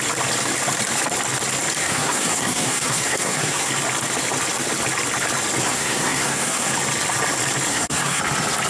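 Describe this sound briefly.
Steady rush of running water, as of water pouring from a pipe into a filled bathtub, with scattered small clicks; its texture shifts a little several times.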